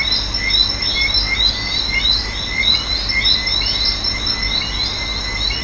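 Outdoor chorus of many short, high chirps from small wild animals, overlapping irregularly several times a second over a steady high drone, with a low rumble underneath.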